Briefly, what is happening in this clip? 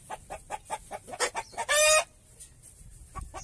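Rooster crowing several times, with hens clucking in between.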